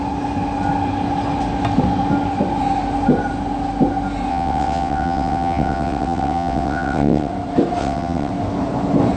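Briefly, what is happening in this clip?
SMRT C151B train running, heard from inside the car: a traction-motor whine falls slowly in pitch as the train slows, over a steady low hum and rumble, with scattered clicks of wheels over the track.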